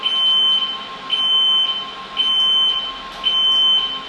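The NGUV disinfecting tower's warning alarm is beeping before its UV bulbs switch on. It gives high-pitched beeps about once a second, each lasting most of a second, over a faint steady tone.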